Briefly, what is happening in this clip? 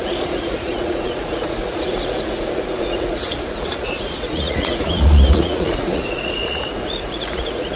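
Wild birds calling in the background: many short chirps and trills overlap throughout, over a steady low hum.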